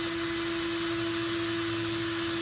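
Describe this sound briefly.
Black & Decker cordless drill running steadily with a 5/64-inch bit, boring through a sparkling-wine cork pressed down onto the bit. The motor holds one steady tone throughout.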